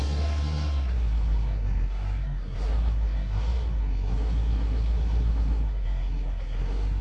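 Ram's 6.7-litre Cummins turbo-diesel pulling the truck slowly up a trailer's loading ramps, its note rising and falling several times as the throttle is worked, then easing off near the end.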